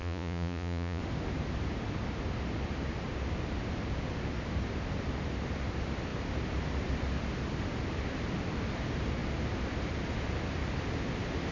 alt reddevitz: geodätischer festpunkt - the city, the country & me: geodetic survey marker
stormy afternoon, wind blowing through the trees, hikers and a car passing by
the city, the country & me: october 3, 2010
Middelhagen, Germany, 3 October 2010